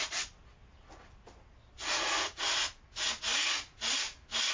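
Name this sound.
air blow gun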